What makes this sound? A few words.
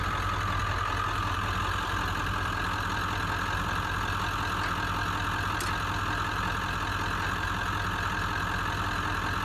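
truck engine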